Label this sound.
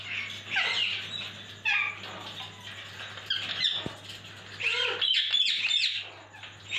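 parrot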